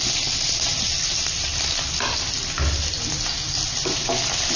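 Sliced onions sizzling in hot olive oil in a non-stick kadai, with a steady frying hiss. A wooden spatula stirs them, making a few short clicks against the pan.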